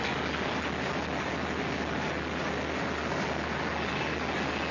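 G-scale model train running on its track, a steady loud rumble and hiss with a low hum underneath.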